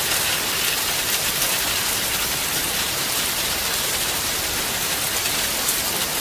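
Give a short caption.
Steady rain falling, an even hiss with faint drop ticks throughout.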